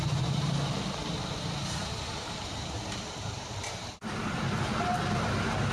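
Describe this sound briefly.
Street traffic.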